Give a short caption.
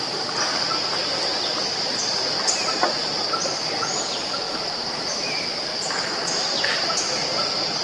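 Insects droning steadily at one high pitch, forest background sound, with a few short high chirps and faint clicks over it.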